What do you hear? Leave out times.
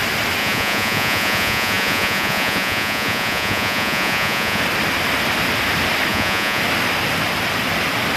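Rushing water of river rapids pouring over boulders: a loud, steady wash of noise.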